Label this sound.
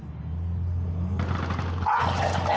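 dog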